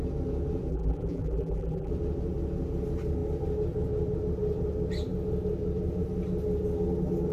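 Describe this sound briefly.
A standing diesel railcar, its engine idling, heard from inside the carriage: a steady low rumble with a constant hum.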